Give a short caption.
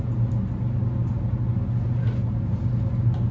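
A steady low motor hum inside the mobile grooming van, with faint quick snips of curved shears trimming fur on a dog's paw.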